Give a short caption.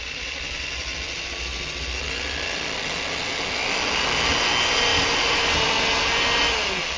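DeWalt power drill boring a small pilot hole through a plywood former.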